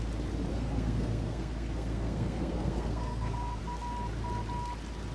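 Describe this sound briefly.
Thunderstorm.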